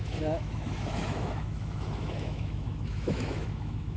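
Small waves washing up onto a sandy beach, the wash rising and falling, over a steady low rumble. A brief knock comes about three seconds in.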